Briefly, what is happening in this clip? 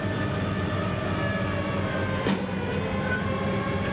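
Rotary drilling rig running, its engine humming steadily under a hydraulic whine.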